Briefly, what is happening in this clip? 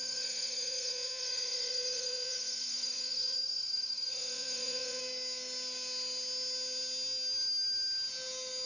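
CNC router spindle whining at a steady high pitch while its bit cuts through a chipboard sheet, with the rasp of the cut laid over the whine.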